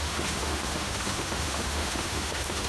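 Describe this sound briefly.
Heavy rain falling steadily: an even hiss of rain with scattered sharp ticks of single drops striking close by.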